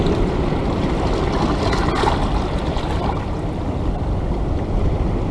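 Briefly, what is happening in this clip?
Sea waves washing against a rocky shore: a steady low rush of surf, with two brief brighter splashes as waves break.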